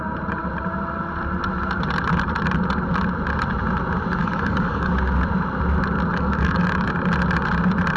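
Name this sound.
wind noise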